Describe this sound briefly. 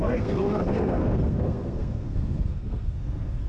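Wind buffeting an action camera's microphone, a loud steady rumble, with waves breaking on the shore behind it.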